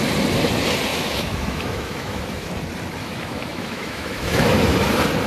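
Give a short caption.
Rough, stormy Dead Sea waves breaking and washing over a rocky shore.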